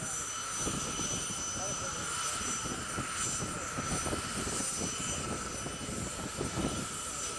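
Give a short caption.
Jet car's jet engine running at idle, a steady high whine with several fixed tones that holds unchanged throughout, with crowd chatter beneath it.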